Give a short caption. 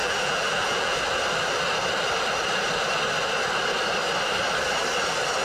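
Dustless blasting nozzle firing a steady, loud jet of compressed air, water and fine crushed-glass abrasive against a brick wall, blasting off cement-backed masonry paint.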